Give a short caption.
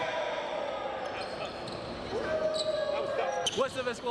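Basketballs bouncing on a hardwood gym floor, with voices ringing out in the big hall.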